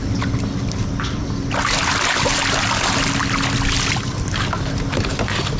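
Water sloshing and splashing around a fishing kayak over a steady low hum, with a few sharp knocks and clicks near the end.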